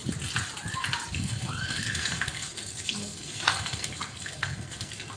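Steady rain falling on a wet rooftop floor, a dense patter of drops hitting and splashing the hard surface.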